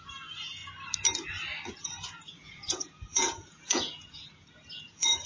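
Metal spoon clinking against a glass bowl while stirring sliced fruit in a chili seasoning, about six sharp clinks at irregular intervals.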